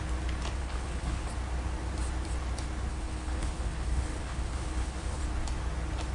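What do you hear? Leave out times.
Pen stylus scratching and tapping lightly on a graphics tablet in short, scattered strokes, over a steady low hum.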